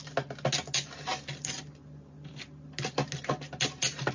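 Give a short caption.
Metal spoon scraping and clinking against a small ceramic bowl while mashing and stirring margarine with minced garlic, in rapid, irregular strokes that grow busier at times.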